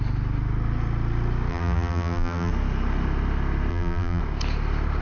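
KTM 390 Adventure's single-cylinder four-stroke engine running steadily as the bike rides along, with a steady hiss over it and one short click near the end.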